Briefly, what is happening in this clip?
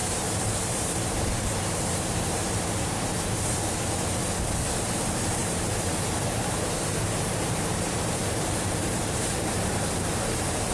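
Loud, steady industrial shop noise from steel-fabrication machinery: a continuous hissing roar over a low electrical hum.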